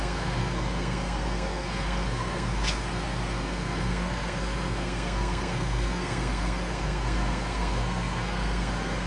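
Steady hiss with a low electrical hum and a faint steady tone above it, with no voices. A single faint click about three seconds in.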